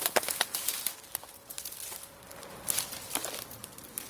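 Footsteps pushing through dry dead leaves and brittle dead stems, an irregular run of crackles, snaps and rustles.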